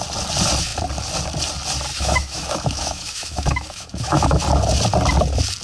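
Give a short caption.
Footsteps crunching through dry fallen leaves while a metal detector's search coil is swept over the leaf litter, rustling it. Short, faint beeps from the detector come through now and then.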